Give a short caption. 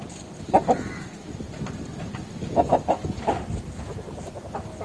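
Aseel chickens clucking.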